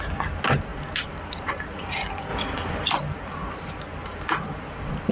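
Oracle cards being handled on a table: a handful of quiet, brief clicks and taps at irregular intervals.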